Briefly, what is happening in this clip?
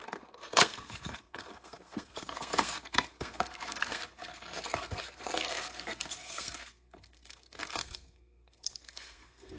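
A cardboard trading-card blaster box being torn open by hand and its foil-wrapped card packs crinkling as they are handled and pulled out, a long stretch of crackling and sharp clicks with a couple of short pauses.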